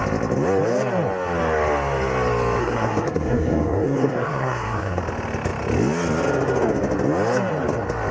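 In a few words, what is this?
dirt bike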